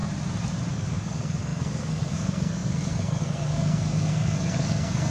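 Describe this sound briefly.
Steady low rumbling background noise with an even hiss above it and no distinct sound events.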